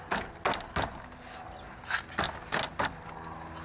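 The door trim panel of a 1985 Toyota Celica Supra being banged into place by hand, its retainer clips seating into the door. About seven sharp knocks: three in the first second, then four more close together about two seconds in.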